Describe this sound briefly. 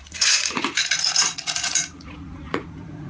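Warheads hard sour candies being eaten.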